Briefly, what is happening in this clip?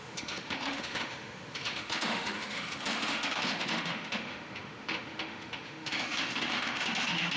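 Peanuts clattering against the stainless-steel trays of an EKO 175 electric nut roaster as they tumble and drop into the discharge tray.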